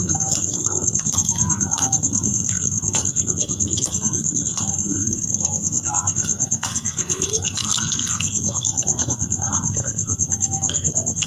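An orange-and-white cat chewing a piece of raw meat close to the microphone: irregular wet smacking with scattered short clicks and crunches. Underneath is a steady high-pitched insect trill, typical of crickets.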